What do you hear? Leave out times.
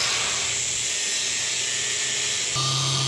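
Angle grinder cutting into the steel frame of a motorcycle.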